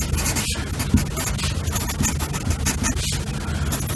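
Wooden pencil writing on lined notebook paper: faint, uneven scratching of the pencil strokes.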